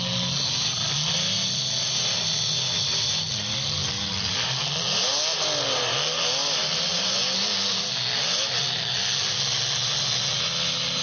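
Demolition derby cars' engines revving hard as the wrecked cars shove and ram each other in the mud. Several engine notes rise and fall over and over.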